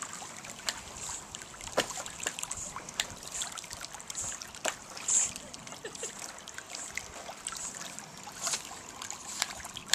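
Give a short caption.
Pool water splashing and trickling as a Cairn terrier paddles, with many short sharp clicks and brief splashes scattered throughout.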